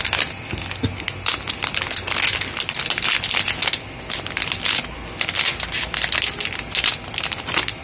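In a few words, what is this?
plastic bag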